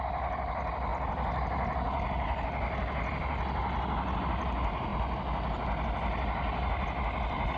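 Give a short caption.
HO scale flatcar's wheels rolling steadily along model railroad track, heard loud and close through a camera riding on the car, with a steady low hum as a locomotive pushes it.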